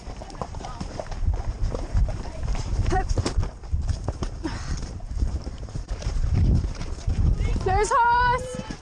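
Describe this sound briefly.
Hooves of a ridden horse galloping over grass.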